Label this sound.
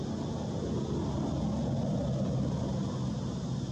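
vehicle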